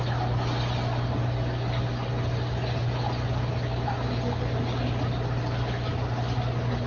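Steady hum with water bubbling and trickling continuously, the sound of an aquarium tub's aeration or filter running.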